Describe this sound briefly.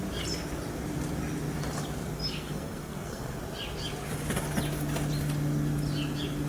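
House sparrows at a feeder: wings fluttering as birds land and take off, with short high chirps scattered throughout.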